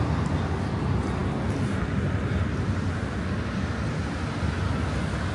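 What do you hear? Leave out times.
City street traffic.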